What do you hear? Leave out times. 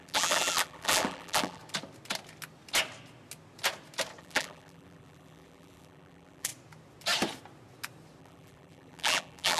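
Cordless drill working a hole in the steel vehicle frame. The bit grabs and chatters in the metal, giving irregular sharp metallic clicks and clatter.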